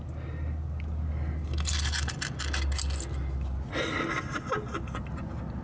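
Clicks and scrapes of a hand working in the pinion bore of a Chrysler 9.25 differential housing, in two short bursts about one and a half and three and a half seconds in, over a steady low hum.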